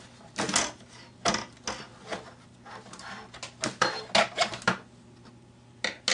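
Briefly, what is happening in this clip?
Irregular clicks, knocks and clatter of hard plastic parts as the handle is worked off a Black & Decker electric hedge trimmer, with a long metal screw handled and set down on the table.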